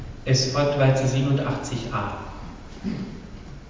theater play about old ethnographic phonograph recordings
(amazonas - eine phonographische anstrengung)